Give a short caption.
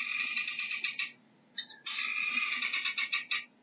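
Helmeted guineafowl calling over and over.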